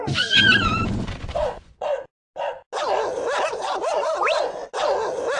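Dog barking and yelping loudly: a burst of yelps about half a second in, then from about two and a half seconds in many barks and yelps piled on one another in a continuous racket.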